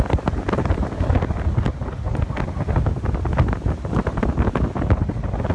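Storm wind buffeting the microphone in heavy, irregular gusts on a ferry's deck in a rough sea.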